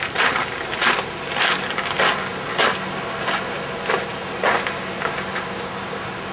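A run of short, sharp crackling and scraping noises at the firebox of a steam tank locomotive being lit up, about one every half second or so, growing fainter through the second half, over a faint steady hum.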